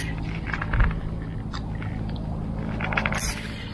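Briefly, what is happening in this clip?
Irregular scraping and clicking, with a few short hissing bursts.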